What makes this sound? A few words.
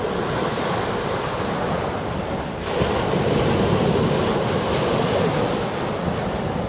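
waves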